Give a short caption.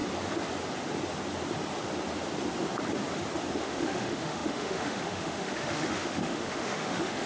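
Shallow rocky stream running steadily.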